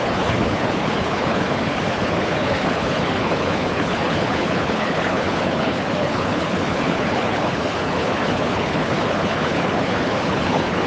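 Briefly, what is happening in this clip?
Whitewater rapids rushing steadily, an even roar of churning water.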